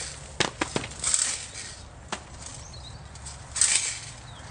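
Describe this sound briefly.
Long-handled plastic olive rake combing through an olive tree's branches.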